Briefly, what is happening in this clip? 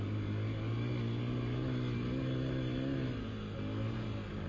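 Motorcycle engine running under way.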